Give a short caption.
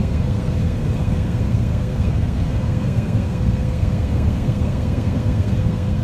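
Combine harvester harvesting corn, heard from inside the cab: a steady engine and machinery rumble with a constant whine over it.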